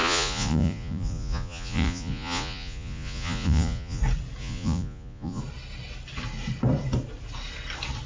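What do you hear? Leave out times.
Hands rubbing butter into flour in a stainless steel mixing bowl: soft rubbing and scraping, with a few dull knocks of the bowl and hands against it at irregular intervals.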